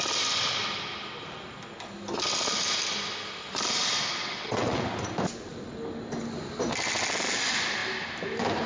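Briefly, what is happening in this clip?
Pneumatic rivet gun hammering rivets into an aircraft aluminium part against a reaction block (bucking bar).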